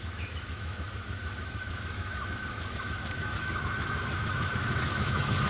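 ALCO diesel locomotive hauling a passenger train, coming closer and growing steadily louder: a low engine drone with a steady high whine above it.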